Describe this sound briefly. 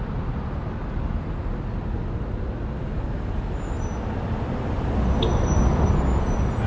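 City street traffic ambience.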